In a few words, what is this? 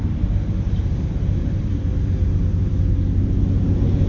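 engine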